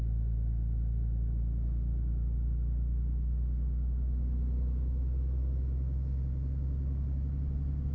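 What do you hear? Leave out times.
Ram pickup's Cummins diesel heard from inside the cab while cruising, a steady low drone through its large-diameter aftermarket exhaust, a lot louder at cruising speed than a stock truck.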